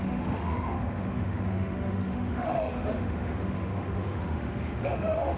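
A small roller coaster's train and ride machinery running with a steady low hum, with people's voices heard over it now and then.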